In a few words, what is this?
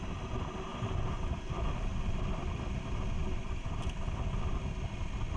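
motorcycle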